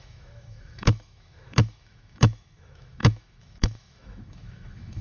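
Tippmann TMC paintball marker firing five single shots, each a sharp pneumatic crack, spaced a little over half a second apart, starting about a second in.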